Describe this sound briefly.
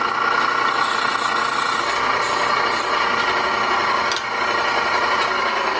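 Drill press running with its bit pressed against a hardened, heat-treated 1095 and 15N20 steel knife tang, spinning and rubbing without cutting because the steel is too hard for the bit.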